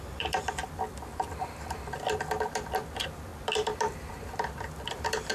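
Quarter-inch nut driver clicking against the metal screws of a horn driver's cover as they are loosened one by one: irregular sharp clicks, some in quick runs.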